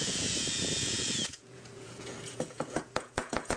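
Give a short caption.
Cordless drill boring holes into plywood: a few short bursts.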